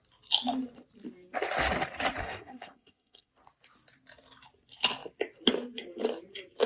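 A person biting and crunching a crisp puffed-rice cracker (ppeongtwigi), in several bursts of crunching with a quiet pause of a couple of seconds in the middle.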